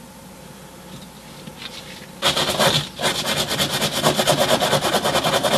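A brass wire brush scrubbing the bare die-cast metal base of a toy car in quick back-and-forth strokes, starting about two and a half seconds in and stopping suddenly near the end. It is cleaning the base after an acid dip has stripped the oxidation.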